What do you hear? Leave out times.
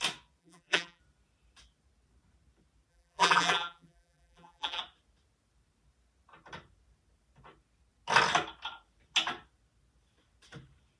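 A Lego candy machine's plastic mechanism clicking and clattering in about a dozen short, irregular bursts.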